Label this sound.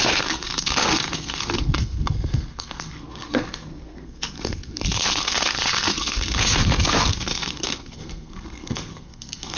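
card pack wrapper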